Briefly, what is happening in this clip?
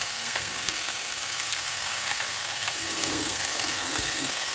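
Chopped mixed vegetables (potato, pumpkin, onion and vegetable stems) sizzling steadily in hot oil in a steel karahi, just after going into the pan over tempering spices.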